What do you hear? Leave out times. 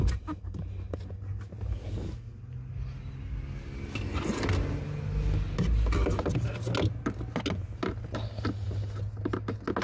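Irregular clicks, knocks and scrapes of plastic being handled: a cabin air filter slid into its housing behind the glove box, and the housing cover clipped back on.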